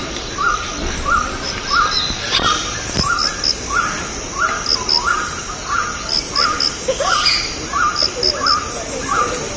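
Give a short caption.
Wild birds calling in hill country.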